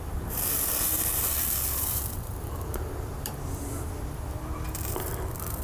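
A hot flat-top griddle hissing in a sizzle that swells for about two seconds and then settles lower. A few light clicks sound midway as tomato slices are handled and laid onto the sandwich.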